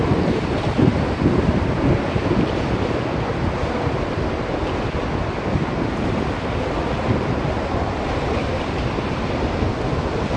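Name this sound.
wind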